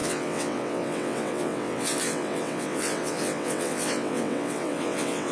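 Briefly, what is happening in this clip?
A plastic courier mailer bag being torn open by hand.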